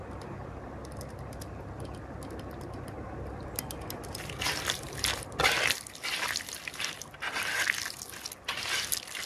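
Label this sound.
food mixing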